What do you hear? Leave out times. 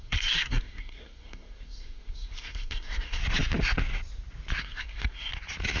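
Rustling and handling noise from a moving action camera.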